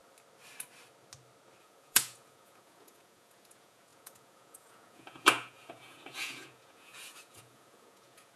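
LEGO plastic bricks being handled and snapped together: two sharp clicks, one under two and a half seconds in and a louder one about five and a half seconds in, with lighter clicks and soft rattling of pieces between.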